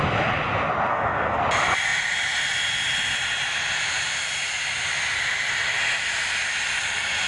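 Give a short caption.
Distant business-jet engine noise under gusting wind on the microphone.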